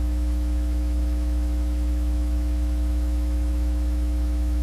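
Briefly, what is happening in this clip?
Steady low electrical mains hum, with several fainter higher tones above it and a faint hiss, unchanging throughout.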